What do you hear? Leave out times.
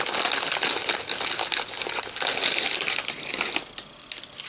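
Foil-lined Lay's potato chip bag crinkling loudly as it is picked up and a hand rummages inside it for chips.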